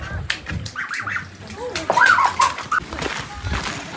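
Young white domestic waterfowl calling, a few short, high calls.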